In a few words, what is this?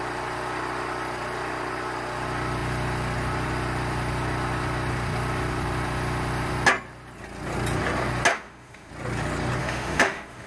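post driver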